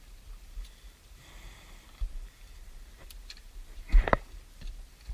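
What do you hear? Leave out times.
Scattered knocks and thumps on the deck of a small fishing boat.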